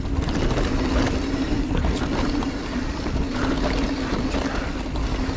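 Giant Trance 3 mountain bike rolling down a dirt trail: tyre noise and a rumble over the ground, frequent small knocks and rattles from bumps, and a steady hum running through it, with wind on the microphone.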